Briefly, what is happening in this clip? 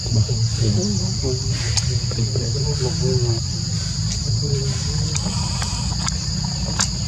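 Steady, high-pitched insect chorus holding two pitches, with a few scattered sharp clicks over a low background rumble.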